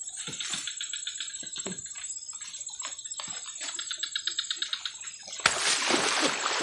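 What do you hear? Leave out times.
Insects calling by flooded water: a steady high whine with rapid clicking trills.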